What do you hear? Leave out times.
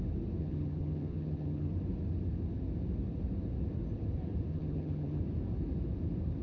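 Airbus A320neo cabin noise on final approach, heard from a seat over the wing: a steady low rumble of the Pratt & Whitney PW1100G geared turbofan engines and the airflow past the airframe.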